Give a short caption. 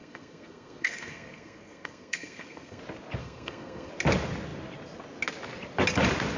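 Foil fencing bout: sharp metallic clicks of the foil blades striking each other, several with a short ring, mixed with footwork stamps on the piste.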